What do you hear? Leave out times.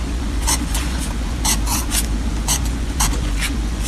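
A child writing by hand on lined notebook paper: faint, irregular scratchy strokes of the writing tip on the page.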